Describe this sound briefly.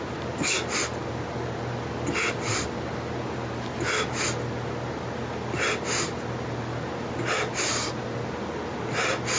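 A man breathing hard and sharply in time with push-up reps.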